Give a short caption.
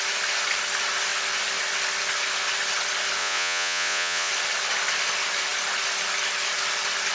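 Steady, even hissing noise with a faint low hum underneath, unchanging throughout.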